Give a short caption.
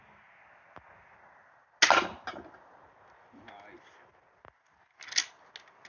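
Crossbow shots at a steel saucepan.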